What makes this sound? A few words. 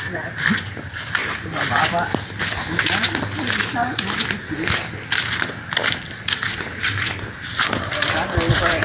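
footsteps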